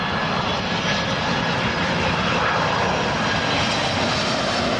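Boeing 767-300ER airliner flying low on final approach with landing gear down, its twin turbofan engines giving a steady, even jet rush with a faint thin whine running through it.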